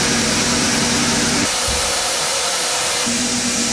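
A machine running steadily: an even hiss with a low hum that drops away for about a second and a half midway, then returns.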